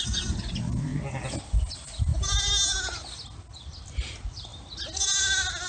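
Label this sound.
sheep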